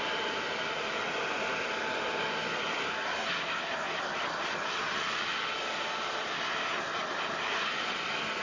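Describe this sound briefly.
Hand-held hair dryer blowing steadily.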